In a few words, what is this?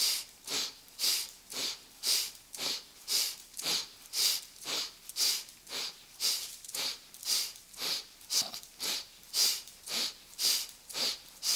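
breathing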